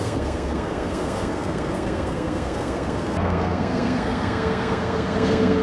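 Sanyo Electric Railway train running through the station, a steady low rumble of wheels on track. About three and a half seconds in the sound changes abruptly, and a steady whine comes in and grows louder near the end.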